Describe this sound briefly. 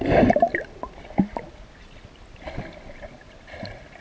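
Muffled water sounds heard through a camera's underwater housing.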